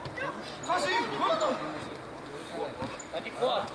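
Men's voices calling out on an outdoor football pitch, fainter than a nearby speaker, with the loudest calls about a second in.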